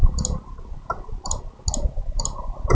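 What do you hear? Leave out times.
Keys being pressed.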